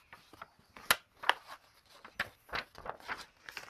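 Paper pages of a large picture book being turned and handled: a run of crisp crinkles and rustles, the sharpest about half a second in.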